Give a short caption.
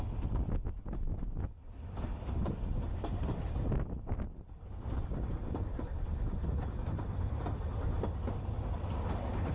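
Narrow-gauge passenger carriage running along the track: a steady heavy rumble from the wheels, with irregular clicks and clatter as they pass over the rail joints.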